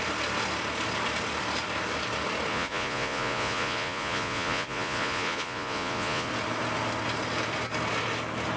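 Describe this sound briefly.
A small engine running steadily at a constant speed.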